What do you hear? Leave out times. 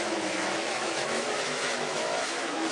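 Dirt late model race car's V8 engine revving hard and easing off as it laps the dirt oval, its pitch rising and falling through the corners.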